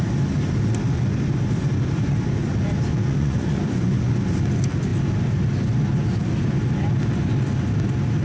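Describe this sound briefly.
Steady, loud low rumble of a Boeing 787-9 airliner's cabin during the climb after takeoff: engine and airflow noise heard from a window seat, with a faint steady hum above it.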